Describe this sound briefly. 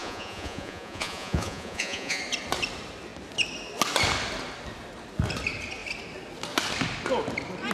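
Badminton rally in a large, echoing sports hall: repeated sharp racket strikes on the shuttlecock and short shoe squeaks on the court floor, with voices from around the hall.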